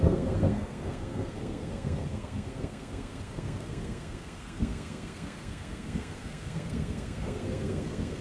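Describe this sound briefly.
Thunder from a small thunderstorm rolling and rumbling over steady rain.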